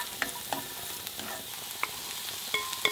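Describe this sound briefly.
Garlic scapes stir-frying in oil in a hot skillet, sizzling, with a wooden spoon clicking and scraping against the pan.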